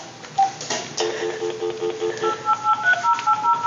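Telephone handset playing its steady dial tone for about a second, then a quick run of touch-tone (DTMF) key beeps, several a second, as a number is dialled.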